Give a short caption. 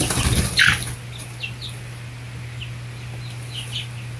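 Young chicks peeping softly in a brooder, with several short bursts of wing flapping and scuffling in wood shavings as they spar.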